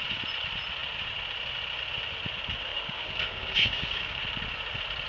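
Scania V8 articulated truck running at low revs as it pulls slowly away, heard from a distance, under a steady high hiss. Two brief hissing sounds come a little past the middle.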